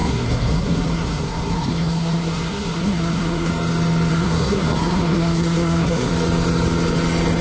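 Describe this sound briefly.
Ranger MN-F2000 diesel vacuum street sweeper running while sweeping.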